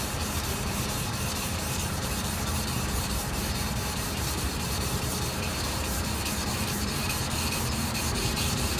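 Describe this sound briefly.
Steel knife blade, a cheap chisel-ground single-bevel knife, being stroked back and forth on a wet sharpening stone: a steady rasping scrape.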